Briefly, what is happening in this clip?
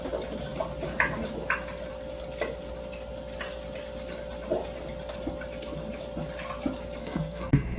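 Scattered light clinks of a spoon against a small cup, over a steady hum.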